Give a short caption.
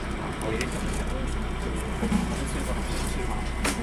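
Steady low hum inside a standing JR West 221 series electric train, heard from behind the cab, with low voices and a few sharp knocks.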